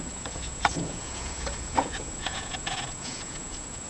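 A few scattered light clicks over a steady hiss and a constant high-pitched whine.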